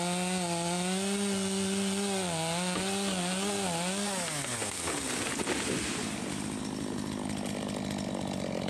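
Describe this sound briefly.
A gas chainsaw felling a dead, blight-killed American chestnut tree. The saw runs at high revs.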